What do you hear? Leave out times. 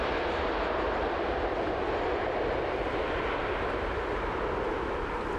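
Airbus A330 airliner touching down with a slightly falling engine whine.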